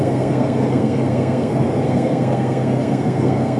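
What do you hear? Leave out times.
ALSA bus in motion: steady diesel engine and road noise.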